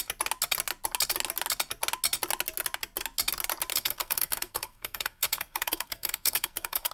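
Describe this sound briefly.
IBM 5251 beamspring keyboard being typed on steadily, each beamspring switch clicking as it is pressed, with the keyboard's solenoid off.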